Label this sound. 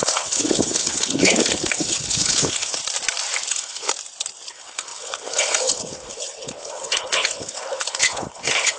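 bacon sizzling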